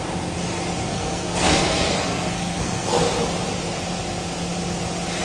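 Cable tray roll forming machine running, feeding a perforated steel tray through its forming rolls with a steady mechanical hum. Two brief louder rushes come about one and a half and three seconds in.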